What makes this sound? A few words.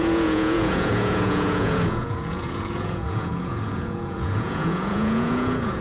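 car engine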